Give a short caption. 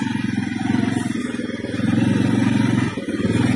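CFMoto CForce 600 ATV's single-cylinder engine running while riding, held at a steady throttle.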